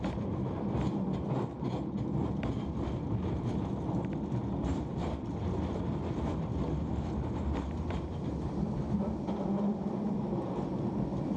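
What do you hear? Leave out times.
San Francisco cable car running on its rails.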